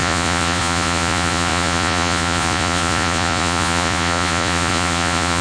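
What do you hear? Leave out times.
Band sawmill running, its blade ripping steadily through a log lengthwise. The machine's drive hums under an even cutting hiss.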